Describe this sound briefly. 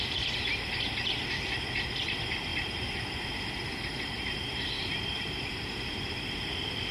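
Evening chorus of calling insects.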